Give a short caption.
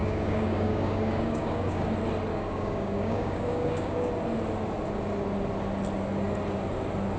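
Diesel engine of a rail yard switcher (shunting tractor) idling steadily.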